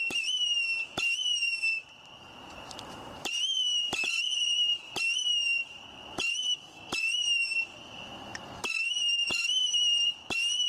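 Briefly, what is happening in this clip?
Lesli 'Highrise / Sound Experiment' firework battery firing shot after shot.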